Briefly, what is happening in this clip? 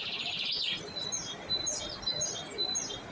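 Dawn chorus of several small songbirds chirping and singing.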